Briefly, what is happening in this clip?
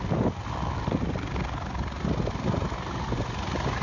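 Bell 430 twin-turbine helicopter running at flight power on its pad and lifting off.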